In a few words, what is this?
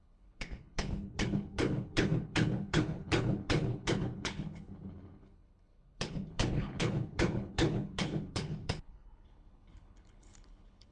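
hammer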